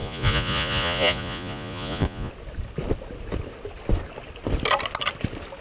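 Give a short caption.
Water sloshing and splashing in a rocky creek bed, coming in irregular bursts.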